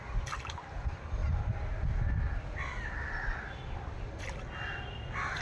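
Crows cawing several times, with a low rumble that is loudest about one and a half seconds in.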